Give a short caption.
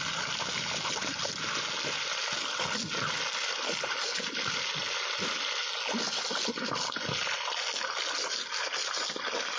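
Water spraying from a small leak in a black pipe, a steady hissing spray.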